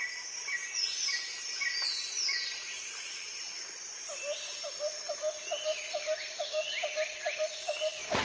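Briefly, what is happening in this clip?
Wild birds singing and calling.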